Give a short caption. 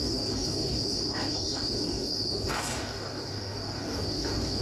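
Truck-mounted borewell drilling rig running steadily with a low droning hum and a steady high-pitched buzz over it. Scattered sharp metal clanks come through, likely from steel drill pipes being handled.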